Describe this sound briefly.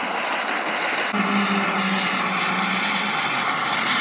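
Handheld gas blowtorch running with a steady hiss as its flame scorches the surface of the wooden shelf to darken the grain.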